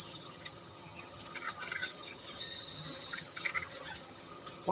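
Steady, high-pitched drone of a tropical insect chorus, with a few faint chirps a little past halfway.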